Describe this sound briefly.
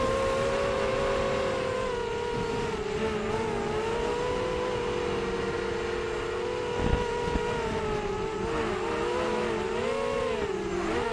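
ZMR250 racing quadcopter's brushless motors and propellers whining, heard from its own onboard camera.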